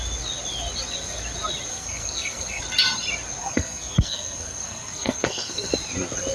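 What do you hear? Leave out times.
Small birds chirping and twittering in the background over a steady high-pitched whine, with a few sharp knocks or taps.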